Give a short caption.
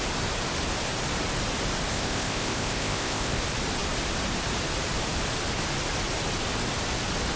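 Steady, loud pink noise: an even static hiss like a radio not tuned to a station.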